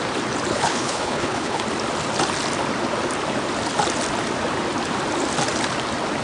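Homemade hydraulic ram pump running slowly beside a stream: steady rushing water with a light knock about every second and a half as the waste valve shuts. The sound cuts off abruptly near the end.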